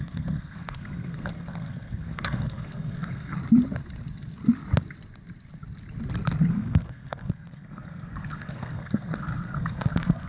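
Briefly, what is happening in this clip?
Water movement heard through a camera held underwater.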